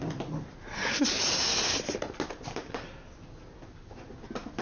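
A cocker spaniel puppy and a larger dog playing: a loud breathy huff of about a second, with a short pitched yelp-like note in it, about a second in, then scattered light clicks and taps.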